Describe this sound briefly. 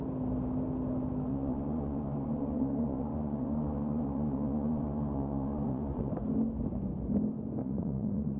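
Ford Mustang Mach 1's 5.0-litre V8 heard from inside the cabin under load on track.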